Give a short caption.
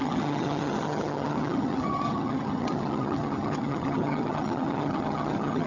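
Heavy diesel lorries running slowly past over a rough, muddy road, engines and tyres steady.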